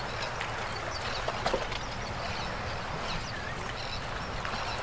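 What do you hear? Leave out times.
Shallow river running over stones, with splashes of bare feet wading through the water and birds chirping in short bursts now and then.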